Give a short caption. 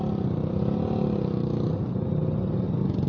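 Motorcycle engine running in slow traffic, its pitch rising and falling gently with the throttle.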